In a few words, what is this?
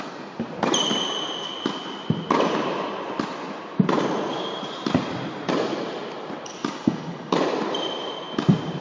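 tennis racket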